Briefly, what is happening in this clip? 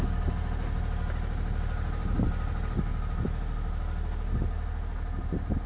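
An engine running steadily at idle.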